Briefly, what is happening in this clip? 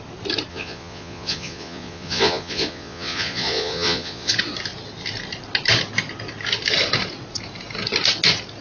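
Plastic parts of a Transformers Ultra Magnus figure and its add-on war hammer being handled: irregular plastic clicks and taps as the hammer is worked into the figure's hand and the fingers adjusted.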